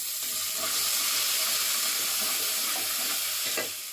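Water poured into hot oil with fried onions and spices in an aluminium pot, hissing and sizzling loudly as it hits the hot fat. The hiss starts abruptly and dies down near the end, and two sharp knocks of the stirring spoon against the pot follow.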